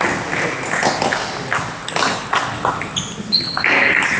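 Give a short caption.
Table tennis rally.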